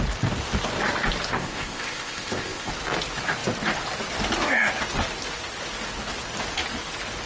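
Steady rain hiss, with scattered knocks, clicks and rustling as someone rummages by a desk, and a brief squeak about halfway through.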